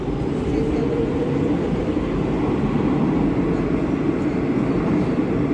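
Madrid Metro train pulling out of the station, its wheels running on the rails in a steady, loud rumble.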